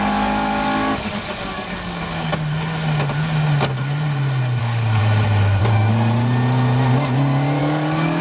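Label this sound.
race car engine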